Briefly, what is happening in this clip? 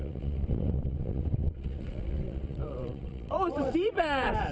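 Steady low rumble of a sportfishing boat's engine with wind on the microphone and water against the hull.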